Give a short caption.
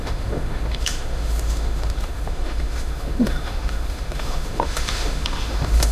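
Close-miked chewing and biting of grilled barbecue meat.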